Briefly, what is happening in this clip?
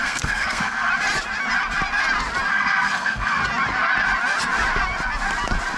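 A large flock of geese honking continuously overhead, many calls overlapping into a steady chorus.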